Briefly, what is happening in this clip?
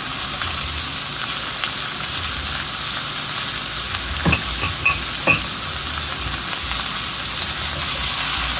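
Chopped bell peppers, onions and sun-dried tomatoes sizzling steadily in hot avocado oil in a frying pan.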